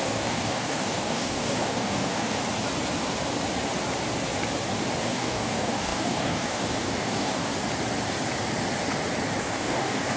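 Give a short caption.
Fast mountain river rapids rushing under a footbridge: a steady, even rush of white water.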